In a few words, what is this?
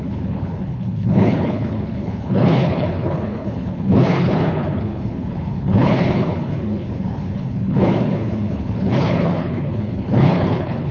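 car engine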